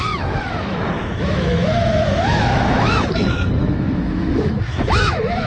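FPV quadcopter's brushless motors whining, their pitch sweeping up and down with the throttle as the drone flips and rolls, with sharp rises near the start, about three seconds in and again about five seconds in. A steady low rush of wind runs underneath.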